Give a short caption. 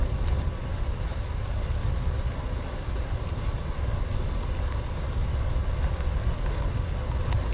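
Wind buffeting the microphone of a handlebar-mounted camera on a moving bicycle, a loud steady low rumble mixed with tyre noise on asphalt and a faint steady hum.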